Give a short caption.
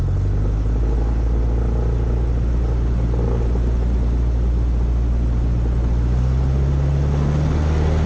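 Cessna 172's piston engine and propeller running steadily.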